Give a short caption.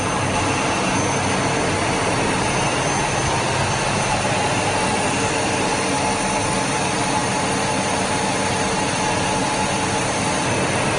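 Jet engine noise heard from inside an aircraft cabin in flight: a steady, loud rush with a few constant whining tones over it.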